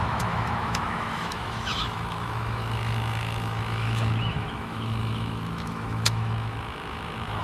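Outdoor ambience with a steady low hum, a few faint higher chirps and scattered clicks, the sharpest click about six seconds in.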